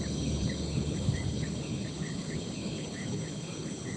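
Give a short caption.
Steady, high-pitched drone of insects in swamp grassland.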